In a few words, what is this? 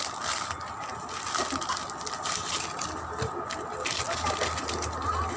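plastic bag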